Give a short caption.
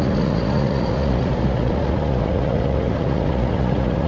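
Two-stroke paramotor engine and propeller running steadily in flight, with rushing air noise.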